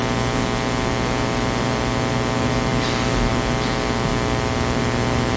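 Steady electrical mains hum and buzz with hiss from the sound system, with a brief faint sound just before the end.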